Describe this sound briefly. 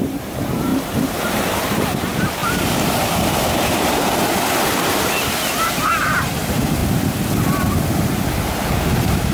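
Small surf breaking and washing up a sandy beach, with wind buffeting the microphone.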